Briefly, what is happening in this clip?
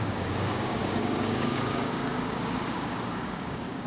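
Road traffic: a motor vehicle accelerates past.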